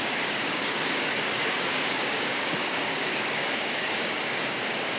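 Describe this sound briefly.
Heavy rain pouring down in a steady, dense hiss that does not let up.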